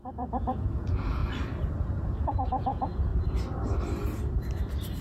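Backyard hens clucking in two quick runs of short notes, one right at the start and another about two and a half seconds in, over a steady low rumble.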